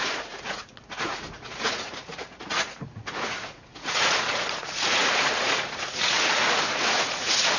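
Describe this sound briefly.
Straw broom sweeping dry fallen leaves across concrete, a crisp rustling swish with each stroke.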